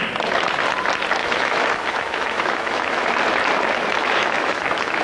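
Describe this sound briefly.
Audience applauding.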